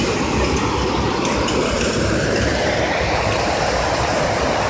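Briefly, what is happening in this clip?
Steady rush of river water pouring over a low-water bridge crossing.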